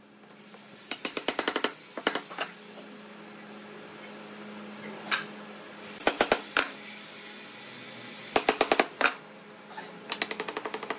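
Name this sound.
mallet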